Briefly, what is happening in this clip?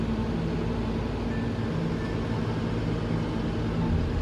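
New Holland T5 tractor's diesel engine running steadily under load, its low note shifting a few times as the tractor works.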